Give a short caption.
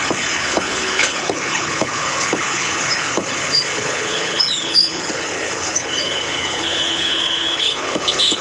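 A heavy cleaver chopping goat meat on a wooden chopping block.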